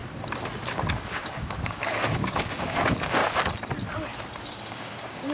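Footsteps and rustling through grass: a run of soft, irregular taps.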